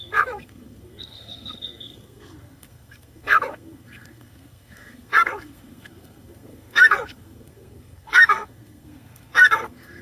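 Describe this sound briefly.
Francolin (teetar) calling.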